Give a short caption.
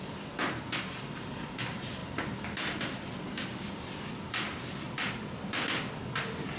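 Handwriting strokes: a dozen or so short scratches and taps at irregular intervals.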